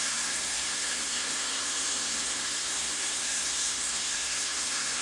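Ryobi 18-volt brushless quarter-inch impact driver running steadily under load, driving a TimberLok screw into a wooden log; it stops suddenly near the end as the screw is driven home.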